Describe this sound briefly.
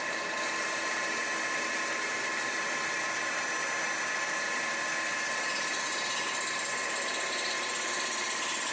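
Boring and milling machine face-milling the deck of a cast-iron Ford Model A cylinder head to resurface it: the spindle and cutter run with a steady whine while the table feeds the head under the cutter.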